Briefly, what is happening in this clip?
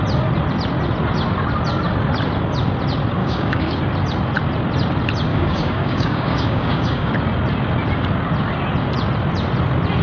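Outdoor background noise.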